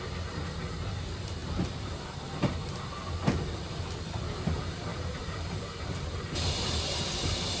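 Wooden-bodied railway carriage running along the track, heard from inside: a steady low rumble with several knocks of the wheels over rail joints, about one a second.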